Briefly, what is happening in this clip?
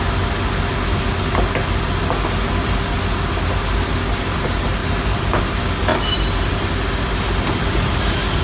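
Steady background hum, with a few faint clicks and taps as a replacement key lock cylinder is handled and fitted into a car's door handle.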